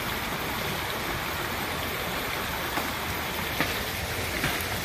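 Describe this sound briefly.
A river flowing: a steady, even rush of water.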